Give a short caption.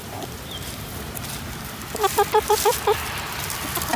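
A hen clucking.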